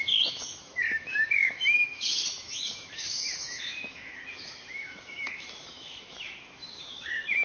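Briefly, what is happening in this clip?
Several songbirds singing and chirping at once, many short overlapping calls.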